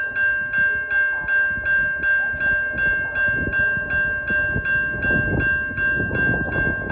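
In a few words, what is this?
crossing bell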